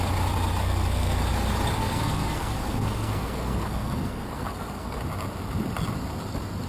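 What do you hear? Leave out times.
City street traffic heard from a moving bicycle: engines of passing cars, taxis and a bus, with tyre and wind noise.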